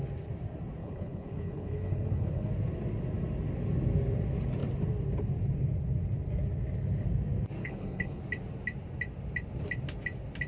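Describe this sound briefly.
Car cabin noise, a steady rumble of engine and tyres.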